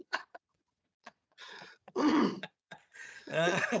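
A person's short non-speech vocal bursts, a few of them, the loudest about halfway through and another soon after, heard over a video-call connection.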